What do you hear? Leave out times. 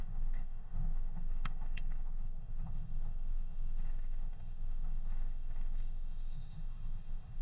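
Vehicle driving over a rough dirt track, heard as a steady low rumble with wind buffeting the hood-mounted microphone.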